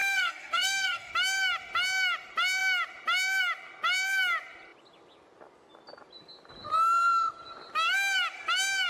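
Indian peafowl (peacock) calling: a run of loud, short honking calls at about two a second. After a pause of about two seconds comes one long drawn-out note, then another run of the same short honks.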